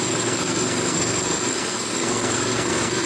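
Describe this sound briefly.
Handheld angle grinder with a cut-off disc running and cutting steel bar, a steady high-pitched whine.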